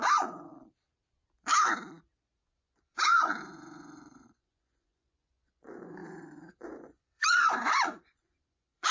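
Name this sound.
puppy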